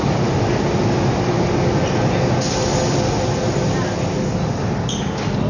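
MTR M-Train doors and platform screen doors closing in an underground station: a sudden hiss lasting about two seconds partway through, then a couple of short knocks as the doors shut, over steady platform noise and passenger chatter.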